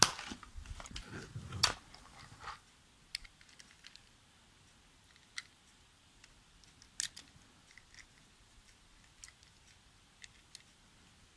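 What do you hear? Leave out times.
Hands working a die-cast toy car loose from its cardboard display packaging: scattered faint clicks, scrapes and crinkles of card and metal.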